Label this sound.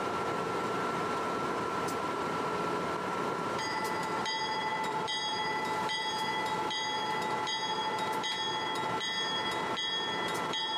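locomotive bell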